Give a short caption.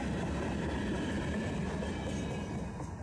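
Open-top freight wagons of a long freight train rolling past, steel wheels running on the rails with a faint high squeal.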